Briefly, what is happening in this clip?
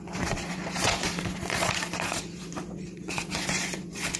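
Kitchen knife slicing through sheets of paper to test a freshly sharpened edge: repeated rustling cuts and paper handling, with scattered clicks and knocks between them. A low steady hum runs underneath.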